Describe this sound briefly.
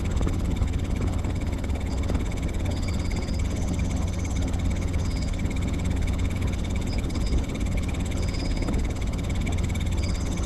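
Robinson R22 helicopter in cruise, heard from inside the cockpit: the steady, loud drone of its two-blade main rotor and piston engine over a constant low hum.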